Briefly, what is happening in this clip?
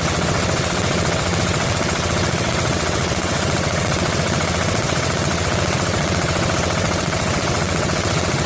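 Small air-cooled engine of a homemade rotary well-drilling rig running steadily as it turns the drill pipe, a loud, rapid, even chugging.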